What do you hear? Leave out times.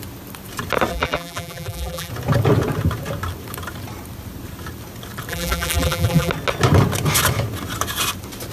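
Chinchillas gnawing and handling apple wood sticks on a wooden cage ledge: faint, irregular small clicks, crunches and scrapes, with a few louder knocks.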